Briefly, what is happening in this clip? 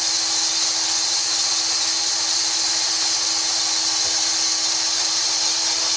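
Large vertical band saw running steadily: a continuous high hiss over a steady hum.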